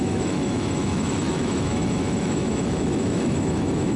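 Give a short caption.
Radio-controlled model airplane in flight: the motor and propeller hum steadily under a heavy rush of wind over the microphone.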